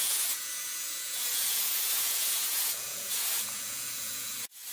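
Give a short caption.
Dremel-style rotary tool with a thin cutoff wheel running at high speed and grinding into the plastic shell of an AirPod charging case: a steady motor whine under a high gritty hiss.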